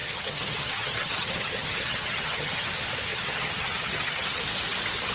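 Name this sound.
waterfall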